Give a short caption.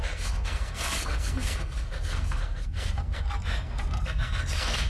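A man gasping and panting in shock.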